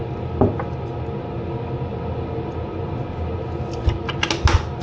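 Wooden stir stick clicking and knocking against a small plastic cup as glue and yellow dye are mixed: a single click about half a second in, then a quick run of clicks near the end, over a low steady hum.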